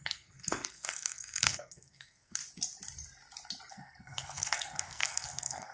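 Short sharp clicks and crackles as fried biscuits are lifted out of the hot oil with a perforated metal spoon and set on a steel plate. From about four and a half seconds in, the oil in the kadhai sizzles steadily around a piece still frying.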